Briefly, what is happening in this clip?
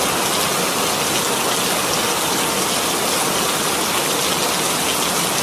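Steady rain falling: an even, unbroken hiss with faint scattered ticks of single drops.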